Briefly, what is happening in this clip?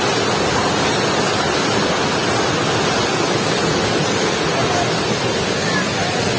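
Steady rush of a waterfall pouring into a rock pool.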